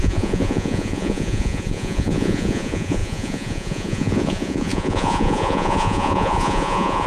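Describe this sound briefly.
Mountain bike coasting down a track of packed snow: tyre rumble and rattling knocks from the bike over the bumps.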